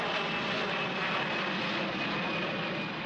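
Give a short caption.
An Air Canada Airbus A321's jet engines at climb-out power right after takeoff. The noise is loud and steady.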